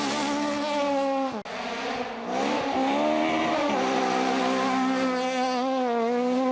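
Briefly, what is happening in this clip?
Honda Civic rally car's four-cylinder engine revving hard and changing gear as it passes on a gravel stage, fading as it goes away.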